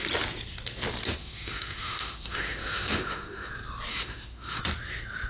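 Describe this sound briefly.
Paper being handled: short rustles, crinkles and small clicks.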